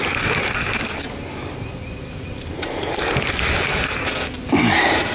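Fishing reel being cranked against a hooked fish, its gears giving faint fine clicking. Near the end comes a short voice-like grunt that falls in pitch.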